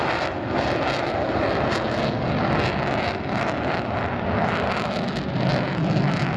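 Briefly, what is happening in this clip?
Jet engine noise of Mitsubishi F-15J fighters flying past.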